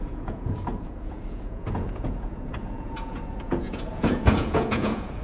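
Electric pallet jack being driven across a concrete warehouse floor: a faint steady motor whine with scattered clicks and knocks, then a burst of loud rattling and clattering about four seconds in.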